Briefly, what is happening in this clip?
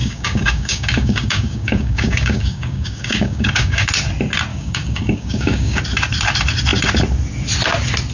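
Cordless power driver with a socket running bolts on a Honda Odyssey engine mount in short bursts.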